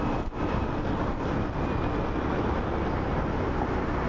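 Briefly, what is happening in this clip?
Steady rush of wind on the microphone and road noise from a Honda Biz step-through motorcycle riding along at speed.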